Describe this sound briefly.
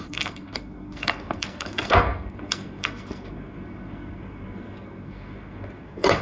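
Kitchen handling sounds: irregular knocks, clinks and taps as glass containers, vegetables and utensils are picked up and set down on a wooden cutting board.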